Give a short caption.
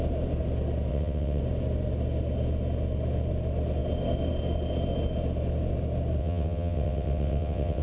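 1983 Chevy C30 pickup with the 6.2-litre V8 diesel driving at a steady cruising speed: a constant, even engine and road drone with no revving or shifting.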